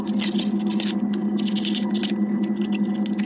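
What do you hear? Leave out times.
Cotton swab rubbing and scratching around the plastic buttons of a vintage clock radio, in short faint scratchy spells, over a steady low hum.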